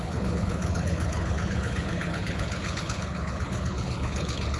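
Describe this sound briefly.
Y class diesel-electric shunting locomotive Y163 running loud close by.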